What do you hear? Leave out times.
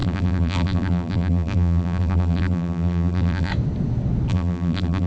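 Typing on a computer keyboard: irregularly spaced keystrokes as a short label name is typed in.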